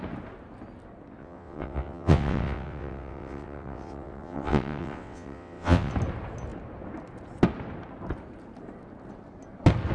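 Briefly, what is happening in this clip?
Aerial firework shells bursting one after another in a star mine.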